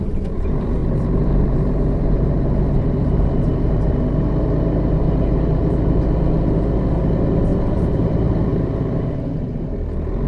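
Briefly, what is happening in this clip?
Diesel engine of a Setra S 315 NF city bus with a manual gearbox, running under way.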